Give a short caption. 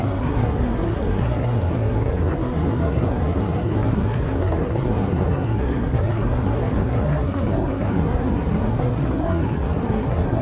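Biplane's engine and propeller running steadily in cruising flight, a loud low drone mixed with the rush of wind over a tail-mounted camera.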